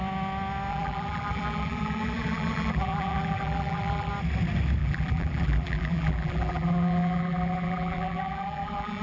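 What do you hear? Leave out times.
PVP 250 cc two-stroke twin-cylinder superkart engine at racing speed. Its pitch climbs again and again as it pulls through the gears, dropping sharply at each shift, with a steady low rumble underneath.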